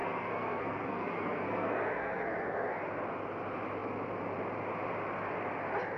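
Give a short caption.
Blizzard wind blowing steadily, swelling and easing in slow gusts, over a low steady hum.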